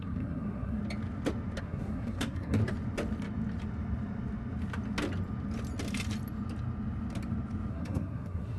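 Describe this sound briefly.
Rummaging through a stash of cables and adapters, with small parts clicking, clattering and rattling in irregular knocks, over a steady low hum.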